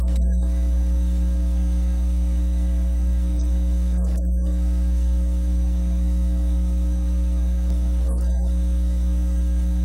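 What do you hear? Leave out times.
Steady electrical mains hum with a buzz of evenly spaced higher overtones, with a few faint brief clicks scattered through it.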